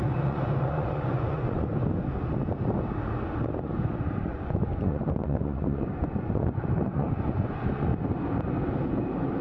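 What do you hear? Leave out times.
Airbus A319 jet engines spooling up to takeoff thrust as the airliner starts its takeoff roll. The noise is loud and steady.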